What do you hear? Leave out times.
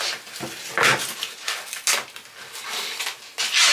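Old vinyl trim covering and its crumbling foam being torn and peeled off the board backing of a car interior panel.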